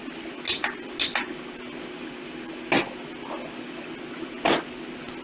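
Sparse, irregular clicks of computer keys and buttons being pressed while logging on, about eight in all, some in quick pairs, over a faint steady hum.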